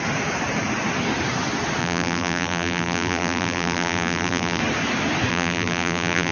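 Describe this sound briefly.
A river in flood rushing past, a steady, even rush of water.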